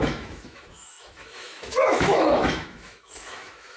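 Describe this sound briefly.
Shin kicks and strikes landing on a 60 kg heavy bag.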